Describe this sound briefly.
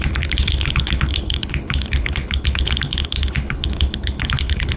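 Fast, continuous typing on an Axiom Studios Typ60 mechanical keyboard: Jwick black nylon switches on a carbon fiber plate in an O-ring mount, with Cherry clip-in stabilizers and GMK keycaps.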